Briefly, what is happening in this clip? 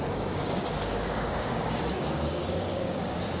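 Road traffic: car engines and tyres on the road close by, with a steady low engine hum.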